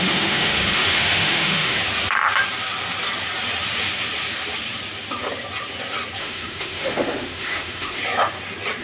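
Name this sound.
frying pan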